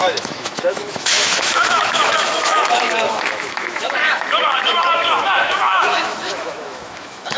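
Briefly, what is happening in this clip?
Players and coaches shouting and calling out across an open football pitch during play, with a few sharp knocks of a football being kicked.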